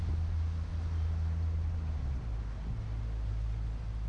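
Pontoon boat's outboard motor running under way, a loud steady low drone that drops lower a little over halfway through.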